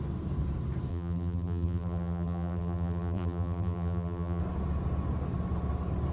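Steady low rumble and hum inside a Hankyu 2300 series electric train car, with a low steady tone joining about one and a half seconds in.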